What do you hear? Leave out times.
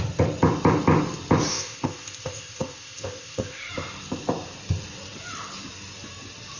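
Paratha frying on a tawa in dalda vegetable ghee.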